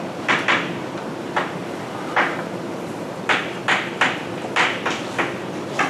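Chalk writing on a blackboard: about a dozen short, irregular taps and scrapes as the chalk strikes and drags across the board.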